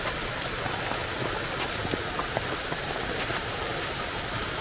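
Steady rushing of a small hill burn running over rocks, with a few faint high chirps in the second half.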